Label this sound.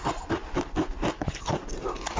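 ice chewing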